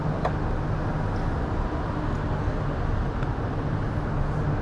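Steady low drone of a running vehicle with road noise, with a couple of faint clicks in the first half-second.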